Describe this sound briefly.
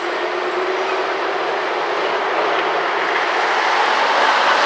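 Road traffic passing close by.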